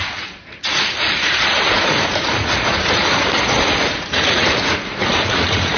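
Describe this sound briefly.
Bubble wrap and plastic wrapping crinkling and rustling as they are handled and pulled off a packed object, with a few short pauses.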